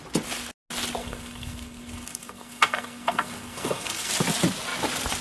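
Dry cut butterfly bush stems rustling and crackling as armfuls are carried, with scattered small snaps of twigs, over a faint steady hum.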